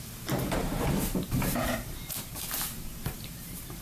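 A person eating raw cornstarch powder close to the microphone: irregular rustling and crunching bursts through the first three seconds, then a sharp knock near the end.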